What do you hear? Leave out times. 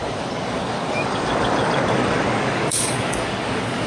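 Bonsai scissors snipping off the new candles of a Japanese black pine.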